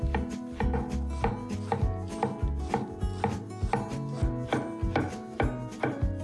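Chef's knife slicing through brown mushrooms and knocking on a wooden cutting board, a sharp chop about twice a second.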